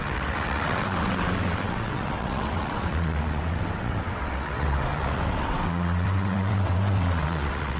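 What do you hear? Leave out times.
City street traffic: cars driving past one after another.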